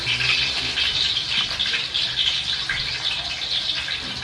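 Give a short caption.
Hot oil sizzling and crackling in a wok with frying garlic cloves.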